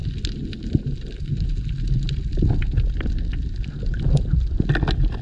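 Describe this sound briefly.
Underwater sound picked up by a housed camera: a steady low rumble of water moving against the housing.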